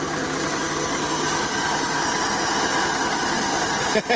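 GAZ-69 off-roader's engine idling steadily. A voice comes in briefly near the end.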